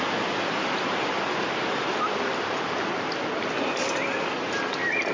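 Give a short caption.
Steady outdoor rushing noise.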